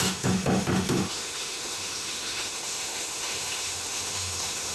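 Wooden spatula knocking against a kadai about five times in quick succession as dry-roasted horse gram and spices are stirred, followed by a steady hiss.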